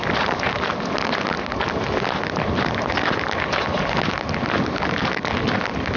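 A runner's footsteps crunching on a gravel trail, heard close up as a quick, irregular run of crunches and clicks.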